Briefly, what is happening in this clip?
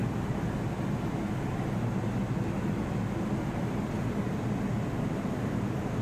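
Steady cabin roar of an airliner in flight: engine and airflow noise heavy in the low range, unchanging throughout.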